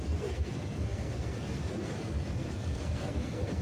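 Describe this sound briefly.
Electric local train running over a steel truss bridge, heard from the open side of the coach: a steady, loud rumble of wheels on the rails.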